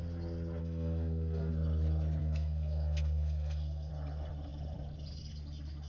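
Motorboat engine droning as it passes on the river, swelling about two seconds in and fading with its pitch sinking slightly. A few faint clicks in the middle.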